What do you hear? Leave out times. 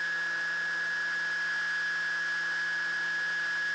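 Motor and propeller of an FPV model aircraft in flight, heard from the onboard camera as a steady high-pitched whine.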